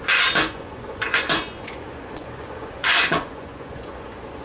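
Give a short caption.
Steel bolts clinking and knocking as they are pulled out of a cast iron wheel center bolted in a steel tractor rim and set down on a wooden bench: about nine sharp metal knocks, a few of them ringing briefly.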